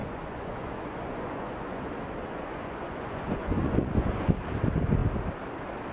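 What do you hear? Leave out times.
Wind buffeting an outdoor microphone in irregular, rumbling gusts.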